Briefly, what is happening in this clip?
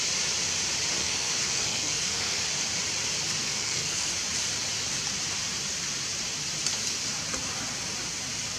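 Steady background hiss.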